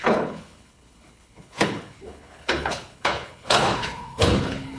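The hood of a Subaru Forester being shut and pressed down, giving a run of six separate dull thuds and knocks over about four seconds.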